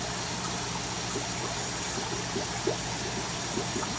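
Air-driven aquarium sponge filters bubbling: a steady trickle of small bubble plinks and splashes over a constant low hum.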